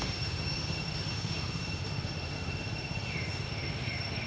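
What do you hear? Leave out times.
Outdoor ambience: a steady high-pitched insect drone over a low rumble, with short falling chirps in twos and threes and a few sharp clicks.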